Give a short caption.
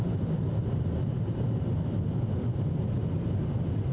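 Steady roar of a Boeing 747-8's GEnx-2B turbofans and the rushing airflow, heard inside the cabin during the climb after takeoff. It is deepest in the low range, with a faint steady high whine over it.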